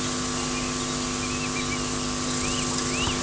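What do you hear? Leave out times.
Outdoor course ambience: small birds chirping in short scattered bursts over a steady hum and hiss.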